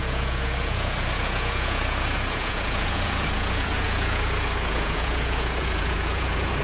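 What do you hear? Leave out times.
Landini 8880 tractor's diesel engine running as the tractor is driven.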